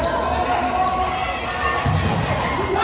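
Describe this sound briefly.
Indoor futsal play on a hard court: the ball thuds off feet and the floor now and then, while players' voices call out across an echoing gym hall.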